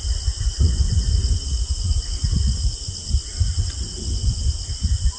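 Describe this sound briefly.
A steady, high-pitched insect chorus of crickets or cicadas, with occasional short bird chirps.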